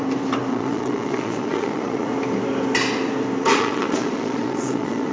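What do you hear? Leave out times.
Daub Slim vacuum dough divider running: a steady hum from its built-in vacuum pump.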